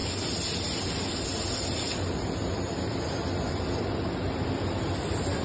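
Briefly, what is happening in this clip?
Hydraulic compression-moulding press running with a steady machine drone.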